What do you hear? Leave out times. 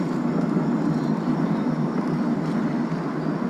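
Car driving slowly, heard from inside the cabin.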